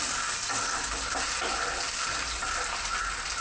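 Potato sticks sizzling as they fry in mustard oil in a kadai, with a few scrapes and taps of a spatula against the pan toward the end.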